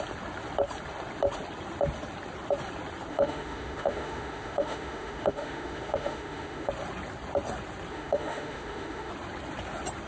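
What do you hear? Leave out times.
A large chef's knife chopping sausage on a thick wooden cutting board.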